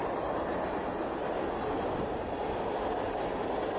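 Freight cars rolling past at track speed: a steady noise of steel wheels running on the rails.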